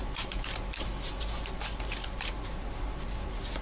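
A deck of playing cards being shuffled and handled by hand: a quick run of crisp card snaps and flicks for about two and a half seconds, then quieter, sparser handling as a card is drawn. A low steady hum sits underneath.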